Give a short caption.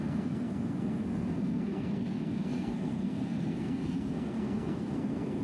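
Electric locomotive-hauled passenger train of SNCF Corail coaches passing close by.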